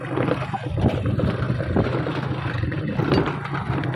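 A vehicle jolting along a rough dirt track: a steady low rumble with many small knocks and rattles.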